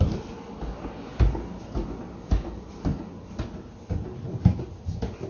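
Footsteps climbing hardwood stairs: a steady series of dull thuds, about two a second.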